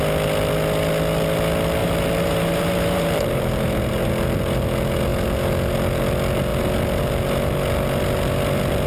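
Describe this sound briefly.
Mercedes C63 AMG's 6.2-litre naturally aspirated V8 under full-throttle acceleration from a standstill, heard from inside the cabin.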